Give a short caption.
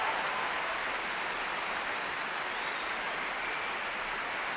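A large theatre audience applauding steadily just after a fiddle and drum number ends.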